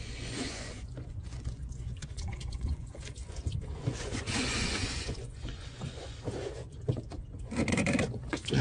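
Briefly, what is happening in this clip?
Hands working among coolant hoses and parts in a van's engine bay: scattered scrapes, clicks and knocks as a pipe is clamped off, over a steady low rumble.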